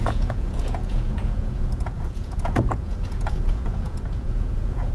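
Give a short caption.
Scattered clicks of computer keyboard typing and mouse clicks.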